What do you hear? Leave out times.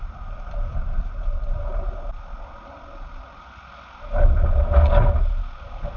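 Wind buffeting the microphone in long gusts, a low rumble that swells and drops several times, with a few sharp snaps between the gusts.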